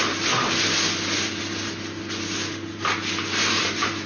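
Plastic shopping bag rustling and crinkling as groceries are taken out of it by hand, with sharper crinkles about half a second in and again about three seconds in, over a faint steady hum.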